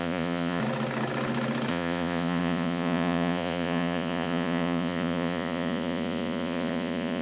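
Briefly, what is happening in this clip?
A small motor humming steadily.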